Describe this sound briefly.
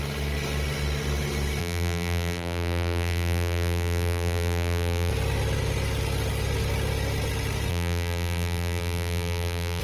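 Tractor diesel engines running hard under load as an Eicher 557 and a Swaraj 855 pull against each other in a tug-of-war.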